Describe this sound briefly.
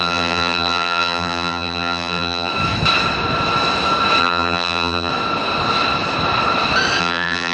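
Jet turbine noise from a B-2 Spirit's General Electric F118 turbofans running on the flight line: a steady high whine over a broad rush.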